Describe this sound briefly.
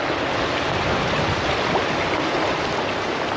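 River water running, a steady rushing wash.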